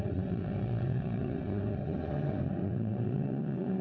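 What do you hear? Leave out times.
Several front-wheel-drive stock car engines running and revving at once, their pitches rising and falling as the cars accelerate and slow.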